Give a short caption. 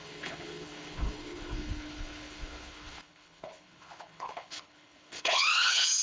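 A cordless drill runs briefly, boring through a wooden board.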